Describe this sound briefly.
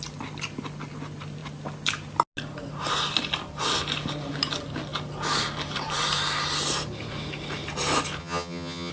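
A person eating close to the microphone: chewing and biting.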